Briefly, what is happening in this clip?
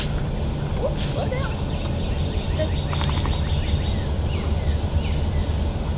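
Outdoor ambience: small birds chirping now and then.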